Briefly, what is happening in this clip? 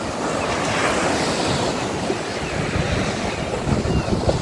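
Small sea waves breaking and washing up a sandy beach, with wind gusting on the microphone.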